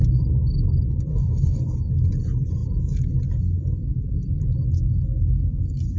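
Car cabin road noise: a steady low rumble of tyres and suspension running over broken, potholed asphalt, with a few faint clicks and rattles.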